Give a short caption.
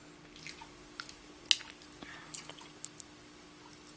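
A cat chewing a small crumbly treat: scattered soft crackles and clicks.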